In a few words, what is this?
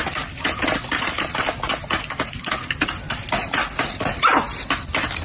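chickens pecking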